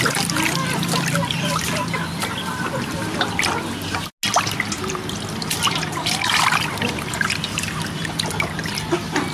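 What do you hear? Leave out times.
Water splashing and trickling in a stainless steel bowl as a gutted fish is washed by hand, lifted and dripped, in irregular splashes with a few louder ones. Two brief drop-outs break the sound.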